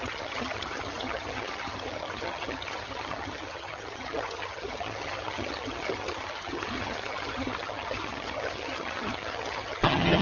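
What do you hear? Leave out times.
Steady rushing, splashing water.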